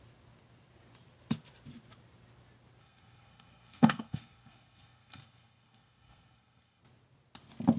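Handling noise from hand-winding a small Mini 4WD motor armature: a few sharp clicks and taps, the loudest cluster about halfway through. Two more taps near the end as the armature and a small metal tool are set down on the table, over a faint steady hum.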